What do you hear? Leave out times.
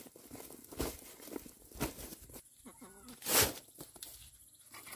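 Woven plastic sack of soil rustling and crinkling as it is handled, with irregular sharp scuffs of soil and sack.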